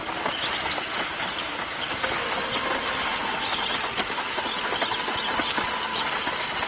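Strong wind buffeting an action camera's microphone, with a speed windsurf board (Fanatic Falcon 89) slapping and chattering over chop at speed, many quick irregular knocks under a steady rush of wind and spray.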